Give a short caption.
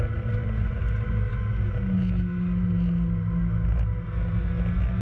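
Onboard sound of a Mazda MX-5 race car's four-cylinder engine running hard at high revs on track. Its pitch falls and climbs back several times.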